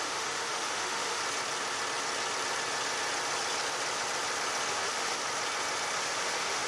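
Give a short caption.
Tractor engine running steadily at a constant speed, with no revving.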